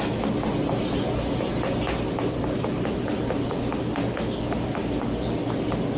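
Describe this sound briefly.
Fingertips pressing crumbly tart dough into a fluted tart tin.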